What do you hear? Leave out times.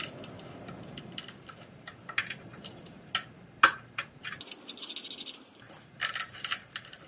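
Hands handling 3D-printer wiring and cable connectors: faint rustling and scratching with several small clicks.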